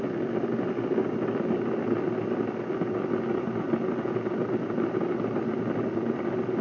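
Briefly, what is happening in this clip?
Electric countertop blender running at a steady speed, puréeing cherries and ginger into juice.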